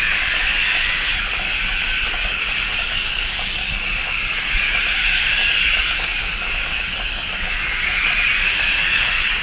Australian sedge frogs calling in a pond. Recorded on a Zoom H4N1
croak, croaking, frogs, pond